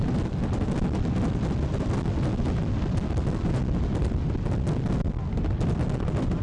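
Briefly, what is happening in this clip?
Dense fireworks barrage: rapid, overlapping bangs and crackling with no break, very loud throughout.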